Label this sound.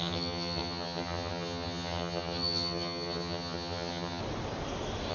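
bird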